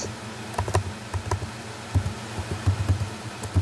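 Typing on a computer keyboard: irregular keystroke clicks and taps as a short chat message is typed out.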